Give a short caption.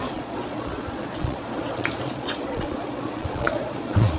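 Wet squishing and clicking of rice and fish curry being mixed and scooped by hand on a plate, with chewing and lip smacks, over a faint steady hum.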